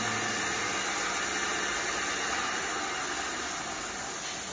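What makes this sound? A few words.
milling machine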